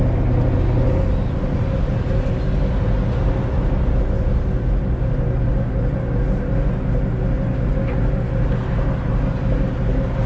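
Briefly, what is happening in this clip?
The old steel ship's inboard engine running in gear with a steady low throb, working against the aft line to swing the bow back.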